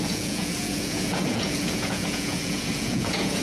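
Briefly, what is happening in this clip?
Hydraulic excavator's diesel engine running under load as its bucket crushes and drags a scrapped car body, with repeated irregular crunches, clanks and scrapes of crumpling sheet metal.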